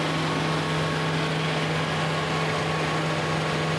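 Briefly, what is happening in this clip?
Kubota MU5502 tractor's four-cylinder diesel engine idling steadily at an even, unchanging pitch, heard close by.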